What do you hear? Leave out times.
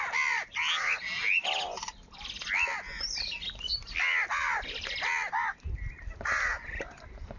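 A flock of house crows cawing, many harsh calls overlapping almost without pause.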